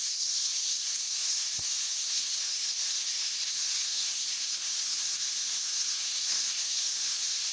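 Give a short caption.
Marinated chicken pieces frying in hot cooking oil in a wok.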